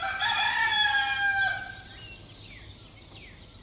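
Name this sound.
rooster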